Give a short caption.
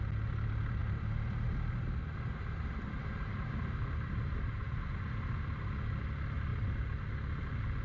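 A vehicle's engine running steadily under a constant low rumble while the vehicle travels along a road.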